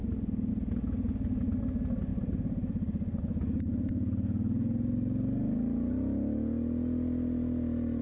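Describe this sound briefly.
Sport quad's engine running while riding at a steady pace.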